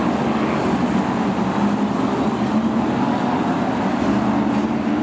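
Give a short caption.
BriSCA F1 stock cars' V8 racing engines running hard around the oval. The engine note rises and falls continuously as the cars accelerate, lift off and pass one after another.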